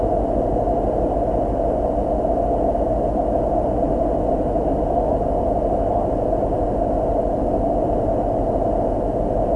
Tarbert, UK - Ferry drones
Vibrations recorded on a ferry to the Isle of Islay.
Recorded with a Sound Devices MixPre-6 mkII and a LOM Geofón.
Alba / Scotland, United Kingdom